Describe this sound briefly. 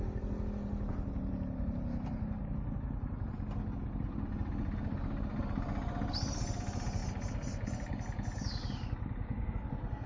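Yamaha MT-15 single-cylinder motorcycle being ridden.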